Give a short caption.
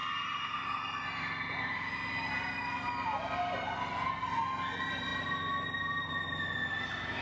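An emergency-vehicle siren wailing, its pitch repeatedly rising, holding and dipping, over a steady low hum.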